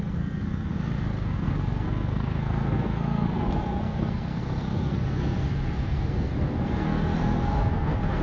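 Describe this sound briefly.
Motorcycle running on the move, with heavy wind buffeting on the rider's microphone.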